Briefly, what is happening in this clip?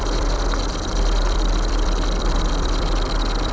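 Car engine and road noise heard from inside the cabin while driving, a steady low rumble.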